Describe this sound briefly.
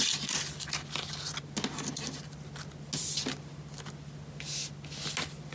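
Close-up paper handling: a postcard and kraft paper envelopes being picked up, turned over and set down, with rustling, crinkling and a few sharp taps.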